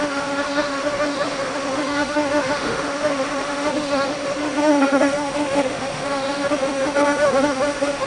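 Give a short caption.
Flying insects buzzing close by: a steady, wavering hum.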